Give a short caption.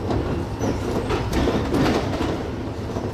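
Gakunan Railway electric train running along the line, its wheels rumbling and clicking over the rails. There are two short horn toots.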